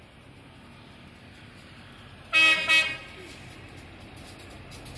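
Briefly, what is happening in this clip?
A KAI BB303 diesel-hydraulic locomotive sounds its horn as it approaches.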